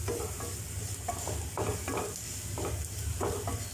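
Wooden spatula stirring and scraping sautéed onion, carrot and spice masala around a nonstick frying pan, a stroke about every half second, with a light sizzle. A steady low hum runs underneath.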